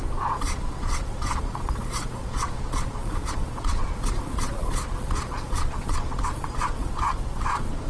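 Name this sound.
stylus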